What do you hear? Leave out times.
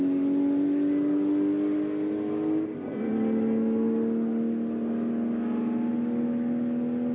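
Porsche 935 K3 race car's 3.2-litre twin-turbo flat-six at full throttle, its engine note climbing and dropping back at each upshift.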